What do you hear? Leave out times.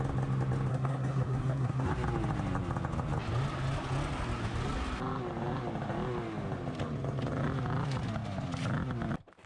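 Polaris RMK KHAOS snowmobile's two-stroke engine running loudly, first at a steady note.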